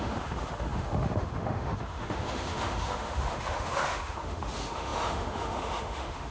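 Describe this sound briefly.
Wind rushing over the microphone and skis hissing and scraping across packed snow during a downhill run.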